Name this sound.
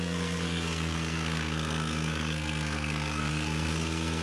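stump grinder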